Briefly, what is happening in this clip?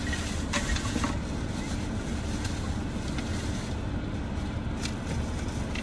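Steady low rumble of a car idling, heard from inside the cabin.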